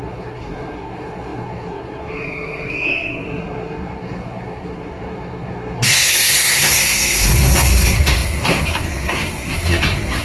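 Air-operated doors of a 415-series electric train car closing: a sudden loud hiss of compressed air about six seconds in, then the door leaves slide shut with heavy thuds and a run of rattles and clicks. Before that, a steady hum from the stopped car, with a short whistle about three seconds in.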